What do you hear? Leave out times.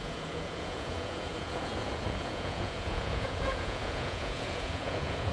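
A motor vehicle running, with a steady rumbling road and engine noise.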